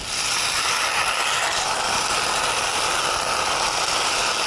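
Soaked moong dal going into hot oil with fried onions and spices in a kadhai, the pan sizzling. The sizzle jumps up sharply about a third of a second in and then runs on steadily.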